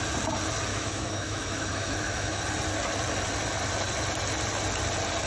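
Steady low hum and hiss from the stovetop as lamb mince cooks over a high gas flame, with a faint click about half a second in.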